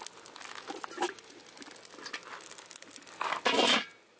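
Foil packets crinkling on the grate of a small charcoal kettle grill, with scattered light clicks, then the grill's metal lid scraping and clanking into place about three and a half seconds in.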